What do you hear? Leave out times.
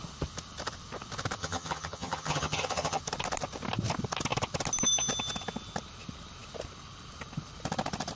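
Kitchen knife slicing onions on a wooden chopping board: a long run of quick, sharp taps of the blade hitting the board. In the later part, a steady hiss of sliced onions sizzling in a frying pan.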